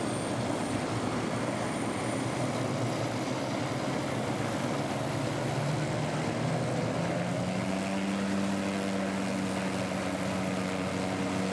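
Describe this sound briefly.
McDonnell Douglas MD 500E helicopter running on the ground, its Allison 250 turboshaft whining steadily over the rotor's chop.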